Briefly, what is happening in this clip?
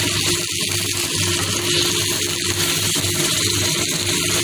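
Marinated chicken pieces frying in hot oil in a kadhai, freshly added.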